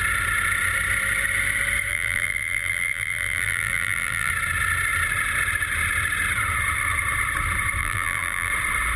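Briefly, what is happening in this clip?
Motorcycle engine running steadily while riding at moderate speed, recorded from a camera mounted on the bike, with a low wind rumble on the microphone. Its pitch drifts and jumps briefly a few times as the rider changes speed.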